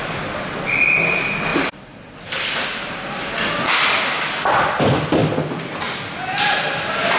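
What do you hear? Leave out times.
Ice hockey game sounds in an indoor rink.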